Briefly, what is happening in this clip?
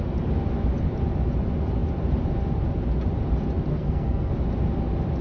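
Steady in-cab noise of a Mercedes-Benz Actros semi truck cruising on the highway: a low, even engine drone and road rumble with a faint steady hum, unchanging throughout.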